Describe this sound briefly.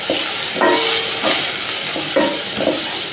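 Wooden spatula stirring shallots and ginger-garlic paste frying in oil in a stainless steel pan: a faint sizzle with irregular scrapes and knocks of the spatula against the pan.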